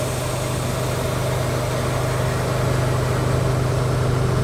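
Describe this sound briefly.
Audi A3's engine idling with a steady low hum, heard inside the cabin.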